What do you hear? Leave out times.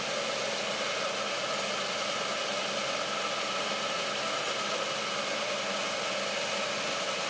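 Homemade wood lathe running at a steady speed with a constant hum, spinning a wooden spindle while a turning tool works it.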